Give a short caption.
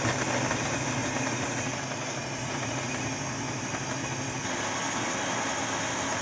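Countertop blender switched on and running, blending frozen spinach with hot water.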